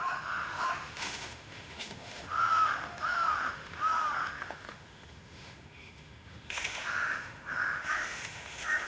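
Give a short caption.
Crows cawing over and over.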